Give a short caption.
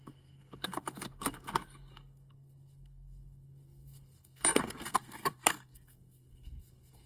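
Loose steel sockets and ratchet extensions clinking and rattling against each other as a hand rummages through a socket box.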